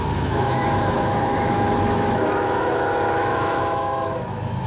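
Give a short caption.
Double-stack intermodal freight train rolling past, a steady rumble with wheels clicking over rail joints.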